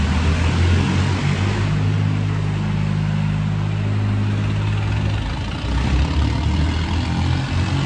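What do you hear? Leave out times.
Two Swaraj 855 tractors' three-cylinder diesel engines running hard under heavy load as they pull against each other in a tug-of-war.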